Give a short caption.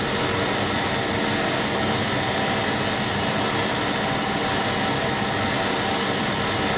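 Warco 280 metal lathe running steadily, its drive humming with a thin high whine, as it turns a brass piston.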